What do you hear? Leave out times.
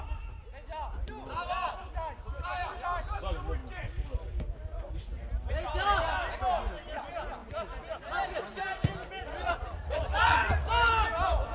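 Voices shouting and calling across a football pitch during play, in bursts, over a steady low rumble, with a few sharp knocks.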